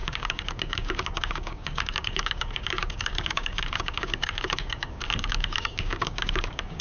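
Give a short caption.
Steady typing on a Leopold FC750R PD mechanical keyboard with Cherry MX Black linear switches and thick double-shot PBT keycaps. A continuous stream of key strikes, with a few short pauses.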